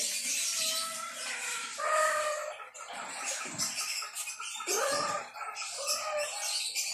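Kittens mewing: short, high calls repeated about once a second, some sliding in pitch.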